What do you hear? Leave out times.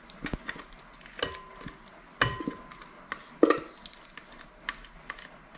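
Kitchen handling noise as thick dip is scraped out of a plastic food-processor bowl into a glass mixing bowl: scattered soft clicks, scrapes and knocks of bowl and spatula.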